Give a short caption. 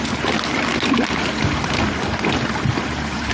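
Thin plastic bag crinkling and rustling as it is handled at the water's surface, with water sloshing and splashing as the bag is emptied into a pond. Irregular crackles run throughout.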